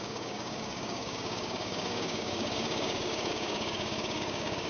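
Suffolk Colt cylinder lawn mower's small two-stroke engine running steadily as the mower is pushed past close by, growing louder towards the middle and easing slightly near the end.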